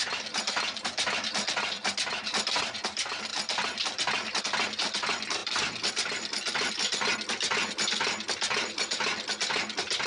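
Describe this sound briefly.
Pakistani-made 26 hp stationary diesel engine (Modern Industries, Daska) running steadily, with a fast, even mechanical clatter.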